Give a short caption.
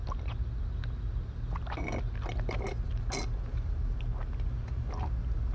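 Sipping a milky drink through a plastic straw.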